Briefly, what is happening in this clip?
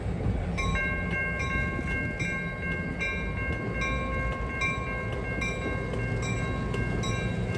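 Two EMD GP38-2 diesel locomotives rumbling past at low speed.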